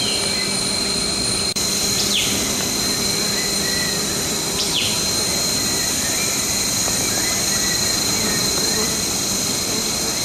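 Steady, faint high-pitched insect drone of forest ambience, with three short, sharply falling whistled notes spread through it.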